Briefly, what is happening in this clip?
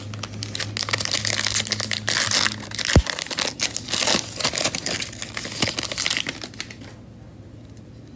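A foil 2020 Panini Chronicles football card pack being torn open and its wrapper crinkled.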